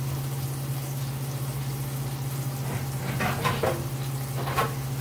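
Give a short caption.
Pork chop searing in a hot cast-iron skillet: a steady sizzle.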